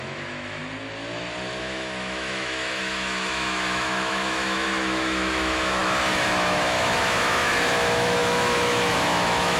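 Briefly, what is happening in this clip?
Multi-engine modified pulling tractors at full throttle pulling the sled. The engines rev up with a rising note and hold high.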